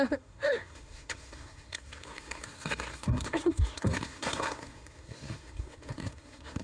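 A hatchet splitting a wooden plank into kindling: a run of sharp, irregular knocks of the blade biting into the wood, loudest around the middle. A brief voice sound comes at the very start.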